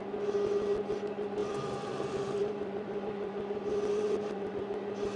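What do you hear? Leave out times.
Metal lathe turning down a steel bar.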